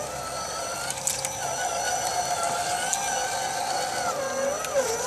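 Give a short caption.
Electric motor and gear whine of an RC4WD Trail Finder 2 scale crawler truck, rising and falling in pitch with the throttle as it crawls.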